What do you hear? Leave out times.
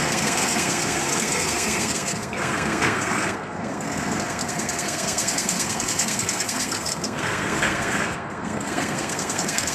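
Fully automatic chain link fence making machine running: a steady, dense mechanical clatter as it weaves wire into diamond mesh.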